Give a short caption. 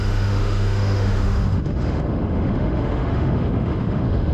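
Jump plane's engines and propellers droning steadily at the open jump door, with a thin high whine over the rush of air.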